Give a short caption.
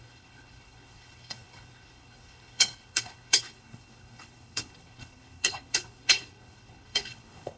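A spoon knocking and scraping against a skillet while cabbage is stirred, in scattered sharp clicks.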